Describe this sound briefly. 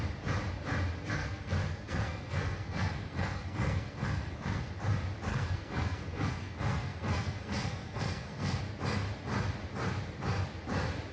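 Reading & Northern steam locomotive pulling in.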